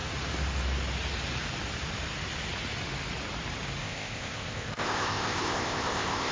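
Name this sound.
floodwater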